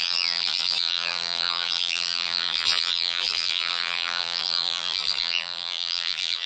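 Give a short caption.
A flock of whistling ducks calling together as a mating-season call: many overlapping high, thin whistles.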